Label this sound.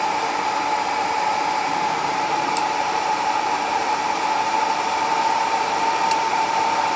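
3D printer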